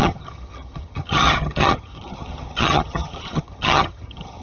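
Plastic ice-fishing sled hauled through deep snow, scraping and crunching in irregular bursts.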